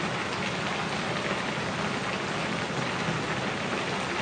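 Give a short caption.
Udon broth boiling in a thin aluminium pan on a portable gas cassette stove: a steady, even bubbling hiss with fine crackles.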